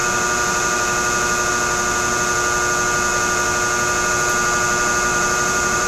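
Steady electrical hum and whine, made of many steady tones held at one level throughout, with no eating or other sounds standing out above it.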